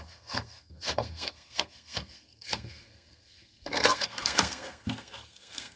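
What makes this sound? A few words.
mixing tool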